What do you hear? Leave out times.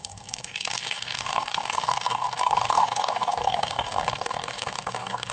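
A thin stream of liquid is poured into a ceramic mug.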